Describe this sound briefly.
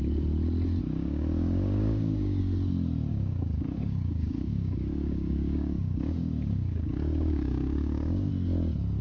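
Honda CRF150 dirt bike's four-stroke single-cylinder engine under way, the revs rising and falling again and again as the rider works the throttle. The bike clatters and rattles over a rough trail.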